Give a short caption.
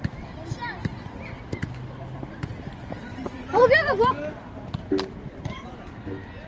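Children's voices and shouts on a football pitch, with repeated short thuds of footballs being kicked.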